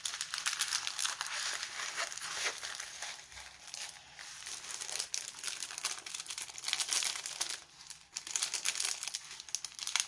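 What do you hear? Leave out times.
Clear plastic bag crinkling and crackling as it is handled along with a rolled diamond-painting canvas.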